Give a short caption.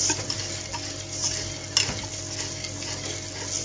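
Thick, hot, starch-thickened milk-and-Oreo mixture with chocolate pieces stirred in a stainless steel pot: soft wet scraping swishes with a few light taps of the utensil on the metal.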